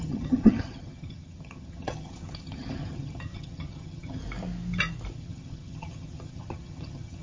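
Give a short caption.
A person chewing breakfast food, with scattered small clicks and clinks of dishes and cutlery.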